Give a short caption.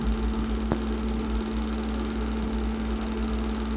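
Steady mechanical hum and whir of a film projector's motor and fan running, with a few faint clicks and knocks scattered through.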